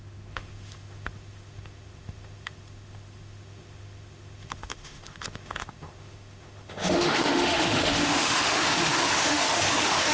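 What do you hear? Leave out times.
Back-to-wall toilet with a push-button flush: a few small clicks.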